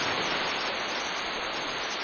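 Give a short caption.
Mediterranean surf.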